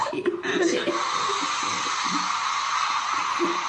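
A steady hiss starts about a second in and holds evenly to the end, with faint talk beneath it, heard through a TV's speaker.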